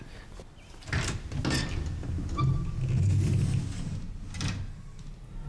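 A wooden door being opened: several sharp clicks of its metal latch and handle, with a louder low thud about halfway through.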